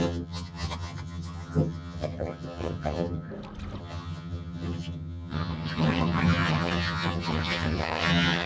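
Handling noises on a small aluminium fishing boat as a freshly caught snapper is dealt with: scattered knocks against the hull, then a longer stretch of rough splashing water noise from about five and a half seconds in, over a faint steady hum.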